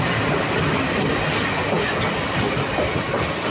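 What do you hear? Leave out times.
Diesel-hauled express train passing close by.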